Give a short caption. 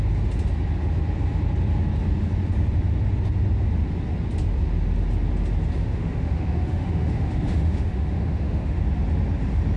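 MAN ND323F double-decker bus under way: a steady low engine and road rumble.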